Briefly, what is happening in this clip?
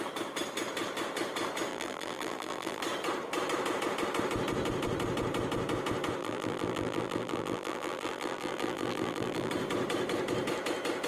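About 4000 kg hydraulic breaker on a Komatsu 490 LC excavator hammering concrete.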